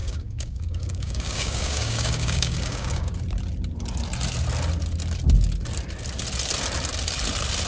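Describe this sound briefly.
Rustling and crinkling, like material being handled, in stretches broken by short pauses, with an occasional light knock.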